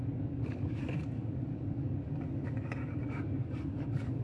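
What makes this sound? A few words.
takeout container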